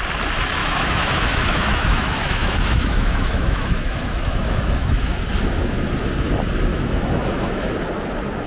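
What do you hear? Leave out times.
Sea waves breaking and washing up a pebble beach and against rocks.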